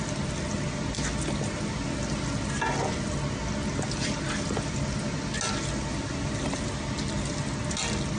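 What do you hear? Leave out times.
Rotini pasta in a creamy Alfredo sauce being stirred in a cast iron skillet, the sauce sizzling steadily. A silicone-headed spoon makes scattered light clicks against the pan.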